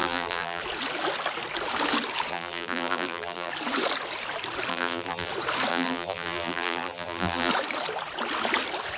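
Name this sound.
kayak paddle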